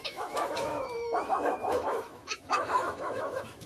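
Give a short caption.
Several dogs barking repeatedly over one another, set off by a snowman in the yard.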